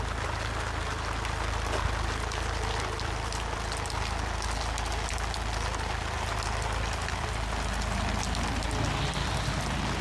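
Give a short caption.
Rain shower falling steadily, with many sharp drop ticks scattered through an even hiss and a steady low rumble underneath.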